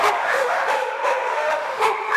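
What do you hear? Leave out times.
Many dogs barking and yipping at once: a loud, continuous din of overlapping barks with no pause.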